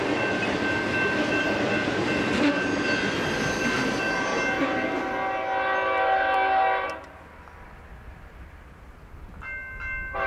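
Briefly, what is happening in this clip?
Freight train cars rolling past close by.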